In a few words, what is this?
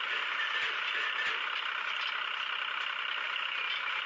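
motor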